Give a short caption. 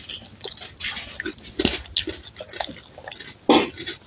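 Close-up eating by hand: irregular wet chewing and smacking, with fingers mixing rice on a plate.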